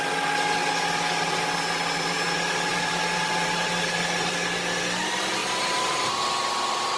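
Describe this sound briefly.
Ninja Professional 1500-watt food processor motor running steadily while it grinds raw peanuts into peanut butter.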